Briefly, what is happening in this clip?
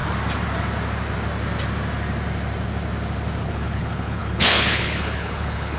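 A BMC Belde city bus's Cummins ISBe 6.7 diesel engine idling steadily, heard from inside the passenger cabin.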